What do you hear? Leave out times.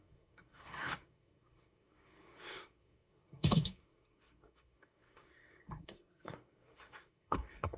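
Pencil scratching along a metal combination square on a wooden board in two or three strokes.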